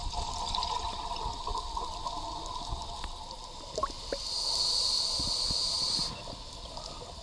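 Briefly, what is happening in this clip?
Scuba regulator breathing heard underwater.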